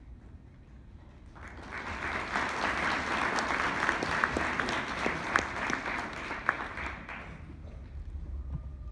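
Audience applauding: a burst of clapping that starts sharply about one and a half seconds in, holds for about six seconds and dies away near the end.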